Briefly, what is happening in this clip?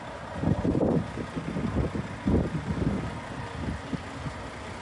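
A steady low engine hum.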